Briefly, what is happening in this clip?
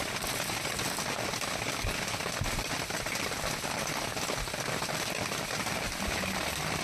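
Steady rain falling on surfaces, a continuous hiss full of small drop ticks.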